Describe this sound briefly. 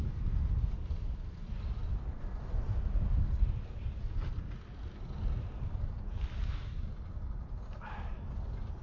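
Wind buffeting the microphone of a camera on a moving bicycle: a steady, uneven low rumble.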